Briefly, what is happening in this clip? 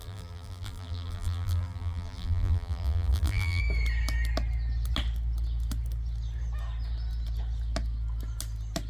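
Wood fire of kindling chips and fruit-tree logs crackling, with scattered sharp pops.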